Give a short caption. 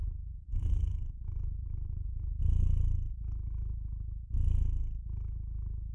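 Long-haired calico cat purring in its sleep.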